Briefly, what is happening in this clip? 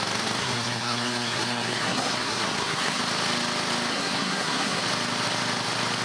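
Riding lawn mower.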